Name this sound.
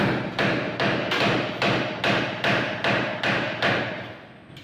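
hammer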